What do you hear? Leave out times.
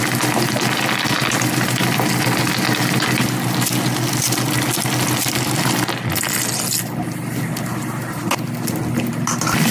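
Mala broth simmering in a steel pot, with soft plops and rustles as cabbage leaves and mushrooms go in, over a steady low hum.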